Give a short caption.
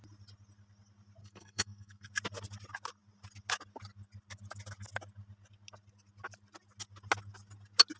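Kitchen food-prep handling: scattered clicks and knocks of plastic and glass containers and utensils.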